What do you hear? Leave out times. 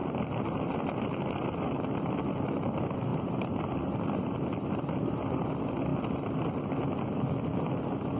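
Bajaj Avenger 180's single-cylinder engine running steadily at high speed, around 110 km/h near its top speed, buried in heavy wind rush over the microphone.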